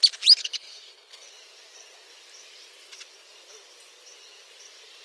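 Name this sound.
bird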